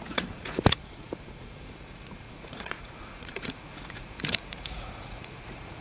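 Camcorder handling noise: a sharp knock right at the start, then a few lighter clicks and taps, one cluster about a second in and another past the middle, as the handheld camera is swung around.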